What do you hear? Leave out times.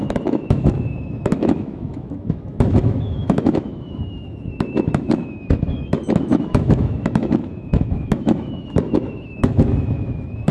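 Aerial fireworks shells bursting in quick succession: sharp cracks with a low rumble between them.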